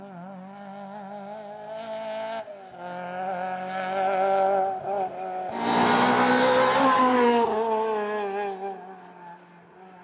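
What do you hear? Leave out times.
Rally cars at speed on a tarmac stage, one after another in abruptly cut clips, with engine pitch rising and falling through gear changes.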